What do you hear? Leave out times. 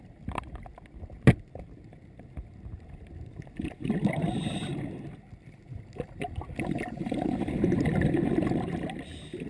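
Scuba diver breathing through a regulator underwater, heard through a camera housing.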